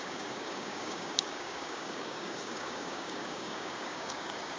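Steady rush of running water, with a single sharp click about one and a half seconds in.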